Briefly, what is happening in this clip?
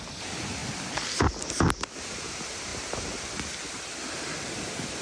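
Rain and the steady rush of a creek in muddy flash flood.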